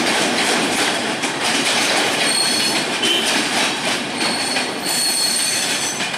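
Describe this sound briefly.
Bangladesh Railway intercity passenger coaches rolling past close by, the wheels rumbling and clicking over the rail joints.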